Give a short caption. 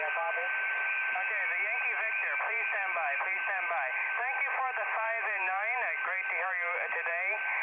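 A distant station's voice received on a Yaesu FT-817ND portable HF transceiver over 20-meter single-sideband. The speech is narrow-band and noisy, with hiss and a steady whistling tone under it.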